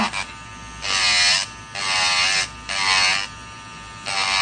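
Kupa Manipro electric nail drill, its spinning bit pressed against a fingernail in four short passes of about half a second to a second each. Each pass brings a whine whose pitch bends slightly, with a quieter hum between passes.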